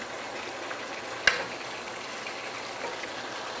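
Pots cooking on a stove: a steady bubbling, sizzling hiss from a pot of water at the boil and a simmering chicken curry, with one sharp click about a third of the way in.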